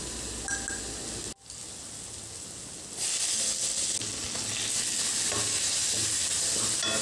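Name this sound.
frying food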